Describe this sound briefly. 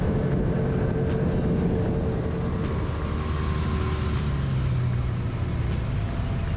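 Side-by-side UTV engine running while the machine drives along.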